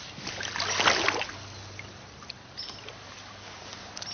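Water splashing in a brief burst about a second in, then the low steady sound of the stream's flowing water.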